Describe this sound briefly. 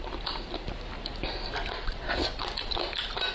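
Close-miked eating: crunchy chewing and biting of chili-seasoned shredded papaya, with porridge slurped from the rim of a bowl.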